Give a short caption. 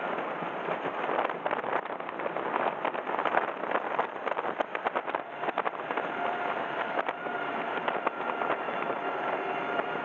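Powerboat engine running hard at racing speed, with wind and water rush on the onboard microphone.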